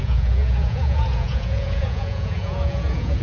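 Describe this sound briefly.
Street noise of a traffic jam: vehicle engines and a heavy low rumble under the voices of a crowd on foot.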